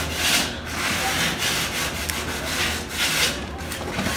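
Sandpaper rubbed by hand over an iron window grille and its wire mesh in repeated strokes, sanding the old surface down before painting.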